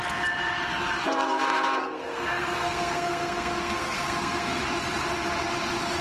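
Union Pacific ES44AC locomotive's K5HL five-chime air horn sounding as the lead units pass at speed, loudest for about a second around one and a half seconds in, over the steady rumble and clatter of the train's wheels on the rails.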